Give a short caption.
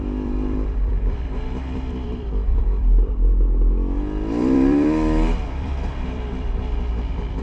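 Honda CR500 two-stroke dirt bike engine being ridden, its note climbing and dropping again and again as the throttle is opened and the gears change.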